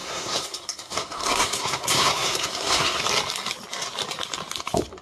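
Plastic packaging bag crinkling and rustling as it is handled, a dense crackle with a short pause near the end.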